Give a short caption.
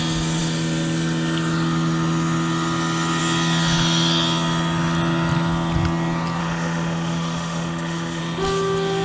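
Kayak thruster motor running at a steady speed, a constant hum with a whine above it, over a steady hiss of water and wind.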